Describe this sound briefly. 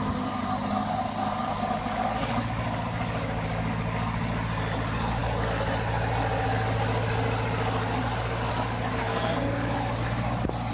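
Piggyback truck-mounted forklift's engine running steadily as the forklift drives with a load.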